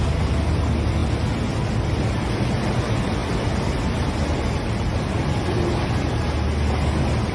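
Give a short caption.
Batobus river shuttle boat under way: a steady low engine drone beneath the rush of churning propeller wash close behind the stern.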